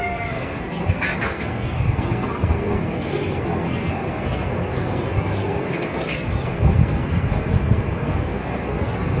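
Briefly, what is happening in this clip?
Birds chirping and calling over a steady background hiss, with a few low thumps of wind on the microphone.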